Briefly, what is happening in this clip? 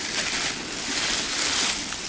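Plastic bags and food wrappers crinkling and rustling as hands rummage through a plastic box, with scattered sharp clicks and knocks.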